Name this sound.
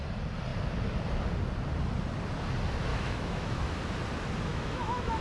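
ocean surf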